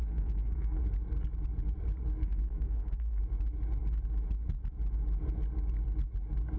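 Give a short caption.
Wind buffeting a GoPro Hero 3's microphone on a moving bicycle: a loud, steady low rumble.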